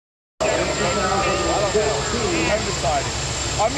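Silence, then sound cuts in about half a second in: several people talking at once close by, over a low steady rumble of a modified pulling tractor's engine idling at the line.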